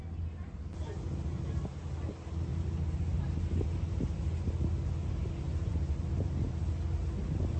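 Passenger ferry's engine running with a steady low drone, a steady higher hum joining about a second in, and wind buffeting the microphone.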